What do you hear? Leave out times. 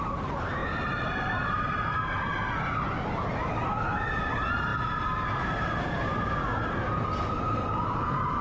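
Expedition Everest roller coaster train rumbling along its track in the dark, with riders screaming: many long, overlapping screams that rise and fall in pitch over the train's noise.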